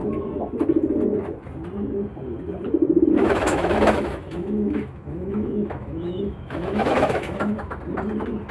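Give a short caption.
A flock of domestic pigeons cooing continuously, many overlapping coos.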